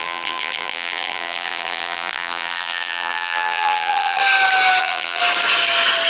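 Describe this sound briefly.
Cling film crinkling and clicking as sticky plumber's mate putty is pressed by hand into a steel pellet catcher.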